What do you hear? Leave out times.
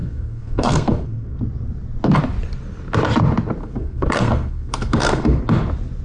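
Socket ratchet wrench clicking in quick runs as it turns bolts, with the odd knock of the tool against the fittings.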